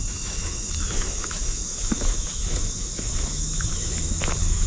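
Steady high-pitched insect chorus, crickets by their sound, with scattered footsteps and rustles of someone walking through marsh vegetation.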